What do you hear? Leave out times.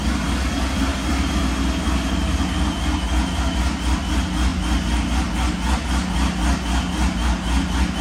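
Cammed, ProCharger-supercharged V8 of a Pontiac G8 GT idling on a chassis dyno.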